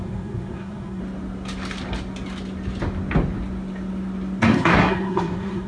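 Kitchen oven door being handled: a few faint knocks, then one loud clunk about five seconds in as the door drops open.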